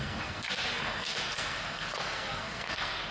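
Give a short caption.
Ice hockey play.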